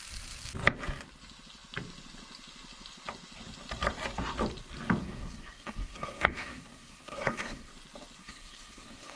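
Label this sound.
frying food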